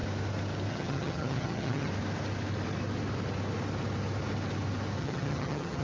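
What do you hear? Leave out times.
Speedboat engine running steadily at cruising speed, a loud, even, low drone, mixed with the rushing hiss of water churned up in the wake.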